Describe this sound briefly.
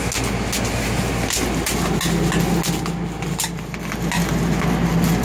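Bubble wrap popping as a dog bites along a strip of it.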